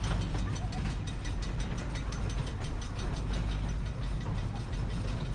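Miniature ride-on park train running, heard from aboard: a steady low rumble with a fast, even rattling clatter from the wheels and cars on the track.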